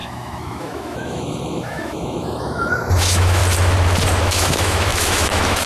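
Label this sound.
footsteps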